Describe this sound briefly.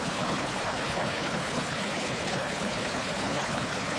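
Whitewater of a mountain stream rushing over and around boulders, a steady, unbroken rush of water.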